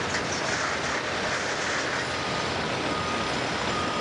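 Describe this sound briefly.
Komatsu PC228 hydraulic excavator's diesel engine and hydraulics running steadily under load as it digs and moves rocks.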